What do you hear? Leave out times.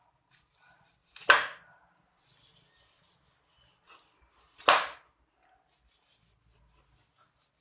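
Dry leaves being torn off the crown of a pineapple by hand.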